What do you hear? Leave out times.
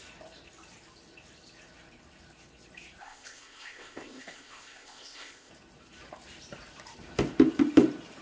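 A person gulping water from a plastic gallon jug, the swallowing faint and steady for most of the time.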